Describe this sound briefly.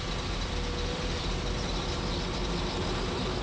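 Diesel engines of a crawler excavator and dump trucks running steadily.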